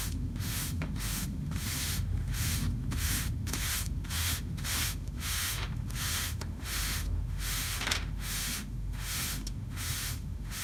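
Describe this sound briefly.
Rag rubbing back and forth over wet raw umber oil paint on tracing paper.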